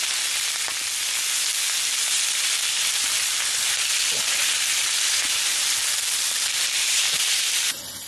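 Strips of pork belly sizzling steadily in a pan over a campfire, with a couple of sharp clicks. The sizzle cuts off suddenly near the end.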